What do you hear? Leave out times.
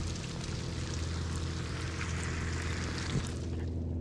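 Small outrigger boat's engine running steadily under way.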